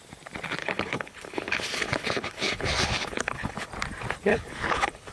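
Handling noise on the iPod's own microphone: irregular rubbing, scraping and small knocks as the device is held and taped onto the plane, starting about half a second in.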